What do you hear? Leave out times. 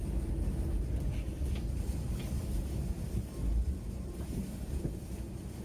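Cab noise of a VW T4 Transporter van on the move: a steady engine and road rumble with scattered small rattles from the van.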